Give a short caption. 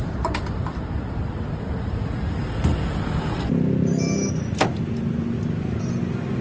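Steady roadside traffic noise.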